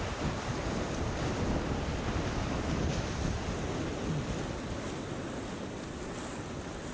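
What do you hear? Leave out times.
Whitewater rushing around an inflatable raft as it runs a class III river rapid, with wind buffeting the microphone.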